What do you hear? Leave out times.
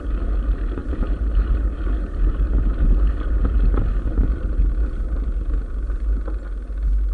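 Wind buffeting a mountain bike's action-camera microphone, a steady low rumble, mixed with the tyres rolling on a gravel track and occasional small knocks from the bike.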